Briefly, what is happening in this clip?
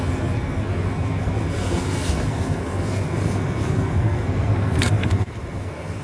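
Car running along a snowy road, heard from inside the cabin: a steady low engine hum with tyre and road noise.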